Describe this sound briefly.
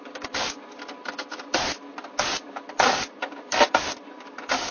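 Cordless drill-driver backing out the screws of a flat-screen TV's plastic back cover in short runs, with many irregular sharp clicks and clatters of screws and the cover being handled.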